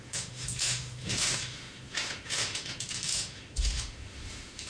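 Pastel pencil scratching on pastel mat paper in short, quiet, irregular strokes.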